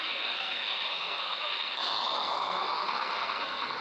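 Model railway train, a pannier tank locomotive with coaches, running along the track: a steady rolling hiss that gets louder about two seconds in as it comes nearer, with one sharp click at that point.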